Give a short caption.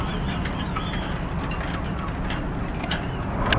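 Steady wind and water noise aboard a sailboat under way, with faint light ticks.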